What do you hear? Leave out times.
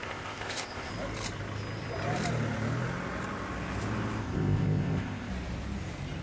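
Road traffic running past.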